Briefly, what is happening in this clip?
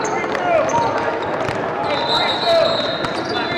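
Basketball game in a large hall: a ball bouncing on the court under a steady hum of many voices, with repeated short high-pitched squeals.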